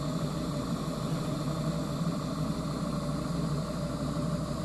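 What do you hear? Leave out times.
A CNC router converted to a 3D printer running a print: its stepper motors and machine make a steady mechanical hum with faint wavering tones.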